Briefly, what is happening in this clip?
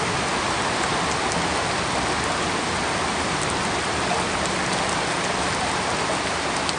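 Steady, even rain.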